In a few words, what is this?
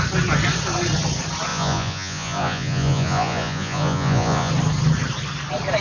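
speech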